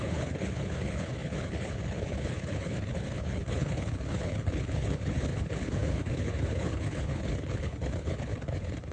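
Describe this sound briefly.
Vedikettu fireworks barrage: densely packed firecracker explosions merging into a continuous rumble.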